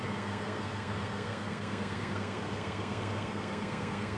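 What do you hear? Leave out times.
Steady electric fan hum with an even hiss, unchanging throughout.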